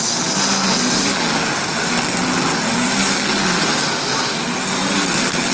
SQN, Brasília, DF, Brasil - cutting grass
Workers cutting grass.